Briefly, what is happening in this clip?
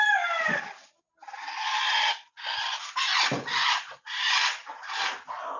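Kadaknath rooster crowing.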